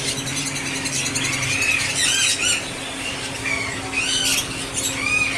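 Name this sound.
parrot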